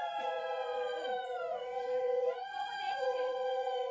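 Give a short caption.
Several women giving ulu-dhvani, the Bengali ululation that marks an auspicious moment. The long high calls overlap, and one voice holds a steady pitch that breaks off and starts again a few times.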